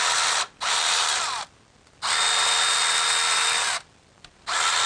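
Milwaukee cordless ratchet running in four short bursts with brief pauses between them, spinning out the 12 mm bolts at the camshaft sprocket.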